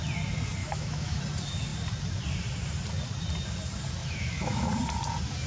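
Outdoor ambience: a steady low rumble, with a short high call falling in pitch that repeats about every two seconds, and a steady mid-pitched tone that comes in about four and a half seconds in.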